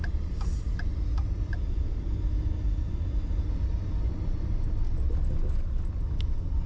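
Steady low rumble of a vehicle driving along a road, heard inside its cabin: engine and tyre noise, with a few faint ticks above it.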